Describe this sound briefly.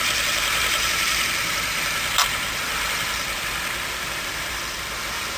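Same Laser 100 tractor's diesel engine running steadily under load as it pulls a disc plough, slowly fading as it moves away.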